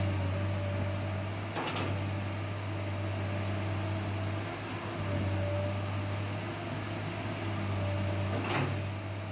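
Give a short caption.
Komatsu PC200 hydraulic excavator's diesel engine running while the boom, arm and bucket are worked.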